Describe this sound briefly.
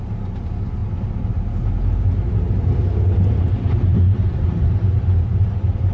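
A car driving, heard from inside the cabin.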